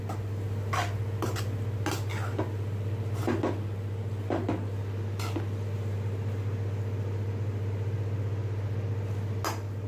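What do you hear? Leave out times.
A steel ladle stirring and tossing scrambled egg and rice vermicelli in a pan, with its edge knocking and scraping against the pan in scattered clusters, over a steady low hum and light frying.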